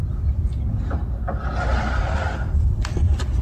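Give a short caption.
Outdoor construction-site ambience: a steady low rumble of wind on the microphone.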